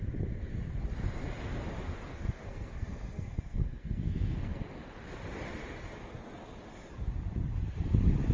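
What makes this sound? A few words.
sea waves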